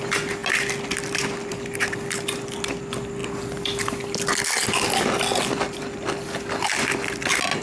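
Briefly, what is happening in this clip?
Pani puri being eaten: crisp fried puri shells bitten and crunched, with chewing between the irregular crunches, which come in quick clusters.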